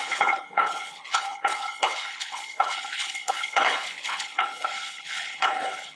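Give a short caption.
Whole coriander seeds, dry red chillies and a cinnamon stick being stirred with a spatula in a dry nonstick pan as they roast: the seeds rattle and scrape across the pan in quick repeated strokes.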